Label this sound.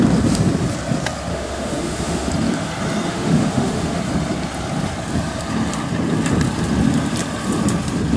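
off-road vehicle engine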